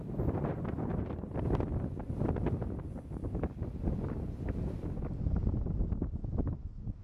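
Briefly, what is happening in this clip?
Wind buffeting the camera microphone, a low rumbling noise that swells and eases in gusts.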